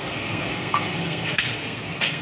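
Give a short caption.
Steady rumble of a busy meat shop and cookhouse open to the street.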